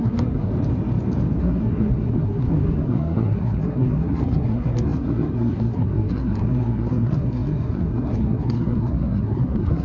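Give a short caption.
Steady low rumble and rush of an N700 series Shinkansen running at high speed, heard from inside the passenger cabin, with a few faint clicks scattered through it.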